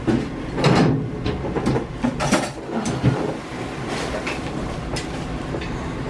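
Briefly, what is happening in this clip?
Cloth sheet rustling as a person shifts and pulls it over herself on an exam table.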